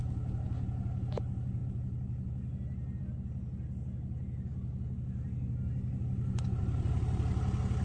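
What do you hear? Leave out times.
A 6.7-litre Cummins turbodiesel in a chipped and emissions-deleted Ram 2500, idling steadily.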